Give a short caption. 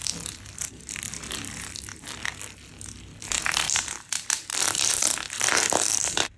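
Hands squishing, pressing and squeezing slime, some of it packed with foam beads.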